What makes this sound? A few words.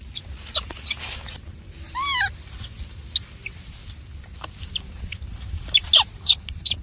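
monkey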